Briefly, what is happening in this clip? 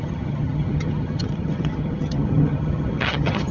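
Steady low rumble of road traffic passing close by.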